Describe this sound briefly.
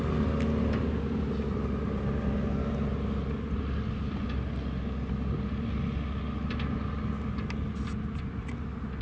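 Case IH tractor's diesel engine running steadily as it pulls a silage trailer across a harvested maize field.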